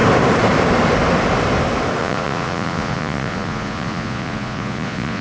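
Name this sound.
ocean waves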